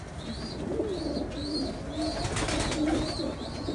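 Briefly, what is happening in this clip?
Domestic pigeons cooing again and again, each coo a low rise and fall.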